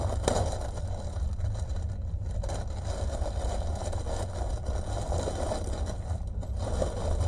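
Crinkly clear plastic bag crackling and rustling as it is handled and torn open, and the plastic-wrapped diamond painting kits inside are slid out. A low steady hum runs underneath.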